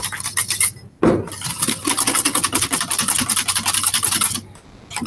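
Wire whisk beating against a stainless steel bowl in rapid, even clinking strokes, whisking raspberry jam thinned with water. It pauses briefly about a second in and again near the end.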